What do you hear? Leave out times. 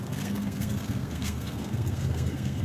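Feral pigeons pecking grain among dry leaves: a few scattered sharp clicks and rustles over a low, steady rumble.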